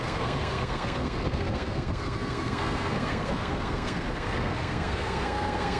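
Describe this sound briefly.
Single-cylinder Honda GX270 four-stroke engine of a Sodi RT10 kart running under load.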